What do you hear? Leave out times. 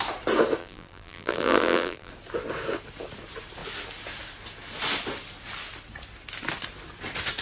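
Slurping and chewing of soft, sauce-soaked braised eggplant strips, in irregular wet bursts.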